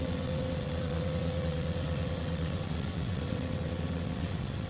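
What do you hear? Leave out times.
Diesel engines of a Caterpillar 340D hydraulic excavator and the dump truck it is loading, running steadily with a deep hum. A whining tone comes and goes as the excavator works.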